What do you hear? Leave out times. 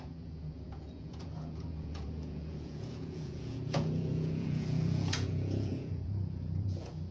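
Clicks and knocks from a CRT television's circuit board and plastic cabinet parts being handled, scattered through.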